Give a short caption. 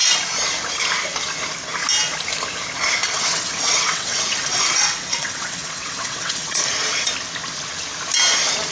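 Metal spoon stirring and scraping in a large aluminium pot of tomato paste and pepper sauce frying in palm oil, with a bubbling sizzle underneath and scattered clinks of the spoon against the pot.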